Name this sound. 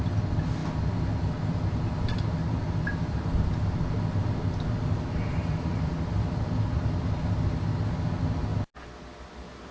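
turntable motor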